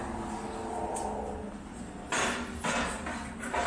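Kitchen handling clatter at a granite counter: two sharp knocks about half a second apart just past the middle, and a smaller knock near the end, over a faint steady hum.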